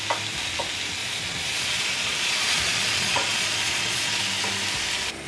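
Impossible Burger plant-based patties sizzling steadily on the hot grill grate of a Ninja Foodi XL grill, with a few faint clicks. The sizzle cuts off suddenly near the end.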